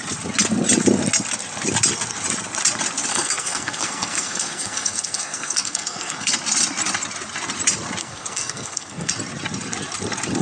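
A pair of horses trotting in harness, pulling a four-wheeled carriage over grass: irregular clicks and rattles from the hooves, harness chains and carriage, over a low rumble.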